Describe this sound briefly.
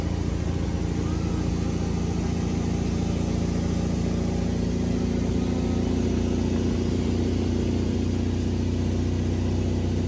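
Semi truck engine running steadily while driving, heard in several cut-together stretches.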